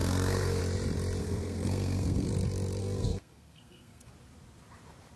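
A motor or engine running at a steady low pitch, cutting off abruptly about three and a half seconds in and leaving only a faint hiss.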